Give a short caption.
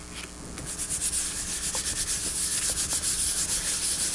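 A hand rubbing the back of a sheet of paper laid on an inked gel printing plate, burnishing it to lift a ghost print.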